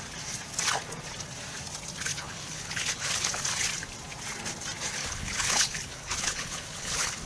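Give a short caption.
Hands crumbling a dried sand-cement chunk: irregular gritty crunches and crackles as it breaks apart, with crumbs dropping and sloshing into a wet puddle of grey slurry in a plastic tub.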